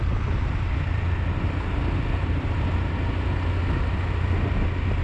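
Royal Enfield Himalayan's 411 cc single-cylinder engine running steadily while the motorcycle cruises along the highway. A low steady hum is heard under an even rush of wind and road noise.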